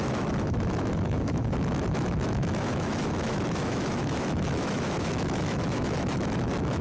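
Heavy wind noise on the microphone over a Honda Forza 300 scooter's single-cylinder engine pulling hard at high, steady revs under acceleration. The CVT, fitted with lighter 18 g Malossi variator rollers, holds the engine speed while road speed rises.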